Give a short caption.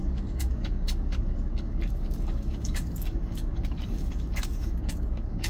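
Close-up chewing of a mouthful of rice and a whole pickled green chili pepper, with sharp, irregular crunches and clicks, over a steady low engine hum.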